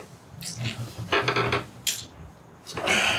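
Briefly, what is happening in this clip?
A man groaning and breathing hard in irregular bursts, with his clothes and the bedding rustling as he stirs.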